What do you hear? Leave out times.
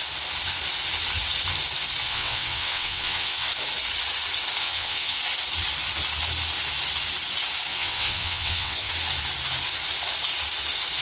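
Hot oil sizzling steadily in a frying pan on a gas stove as food fries, with a few sharp clicks or knocks.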